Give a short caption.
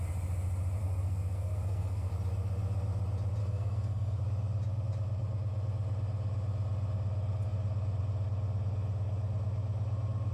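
Freightliner Class 70 diesel-electric locomotive's V16 engine working under power as it hauls a container train away from a stand, a loud steady low drone.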